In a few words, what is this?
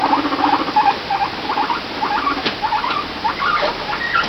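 guinea pig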